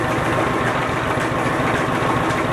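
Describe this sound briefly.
Small stationary engine running steadily, driving a belt-and-flywheel grinding machine, with a steady whine from the machinery over the engine's hum.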